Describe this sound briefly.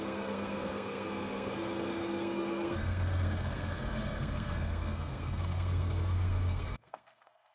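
Metal lathe running with its chuck spinning, a steady machine hum and whine.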